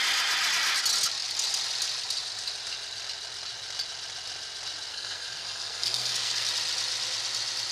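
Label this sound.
tractor engine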